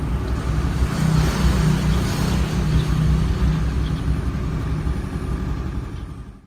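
Steady low hum of a vehicle engine running nearby, with outdoor background noise, cutting off suddenly near the end; then a couple of faint footsteps.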